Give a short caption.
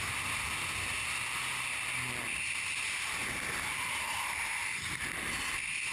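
Steady, loud rush of freefall wind over a skydiver's camera microphone.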